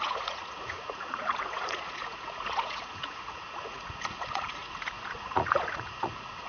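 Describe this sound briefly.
Kayak paddle strokes.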